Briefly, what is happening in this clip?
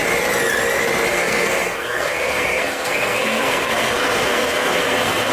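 Red Lorena Garcia electric stand mixer running steadily on its lowest speed, its beater churning crushed Oreo cookies into cream cheese in a stainless steel bowl.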